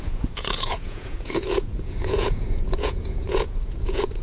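A person chewing a crunchy mini cucumber close to the microphone: a steady run of crisp crunches, about three every two seconds.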